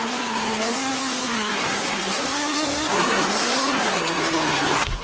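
Small Suzuki quad bike engine running under a loud rushing noise, its pitch rising and falling twice with the throttle. Heavy low thumps come near the end.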